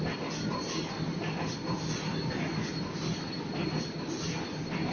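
Automatic wire mesh welding machine running, its welding heads firing and the mechanism clattering in a steady cycle of about two strokes a second, over a constant hum and a thin high whine.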